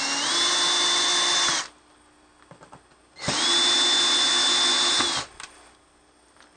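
Power drill running in two bursts of about two seconds each. Its whine rises as the motor spins up, holds steady, then cuts off.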